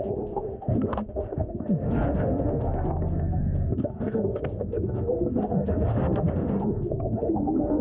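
Muffled underwater gurgling and rumbling of a diver's exhaled air bubbles while breathing from a battery-powered hookah air line, loud and continuous, with a few sharp clicks, dropping off suddenly at the very end.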